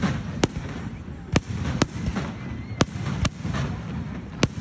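Aerial fireworks shells bursting: about six sharp bangs in quick, uneven succession over a steady low rumble of booms.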